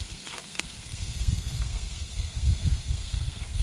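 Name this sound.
frying pan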